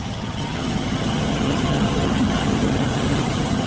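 Diesel engine of a LiuGong wheel loader running with a steady low rumble, growing louder about a second in as the loader lifts its full bucket under hydraulic load.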